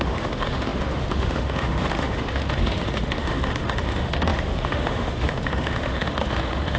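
Steady low rumble of wind on a phone microphone over the noise of a busy open square, with scattered light clicks and knocks.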